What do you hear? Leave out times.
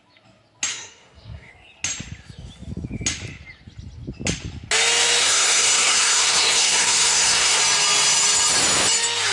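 Evolution Rage R210 SMS mitre saw cutting through metal flat bar. The motor whines steadily, and its pitch sags under load.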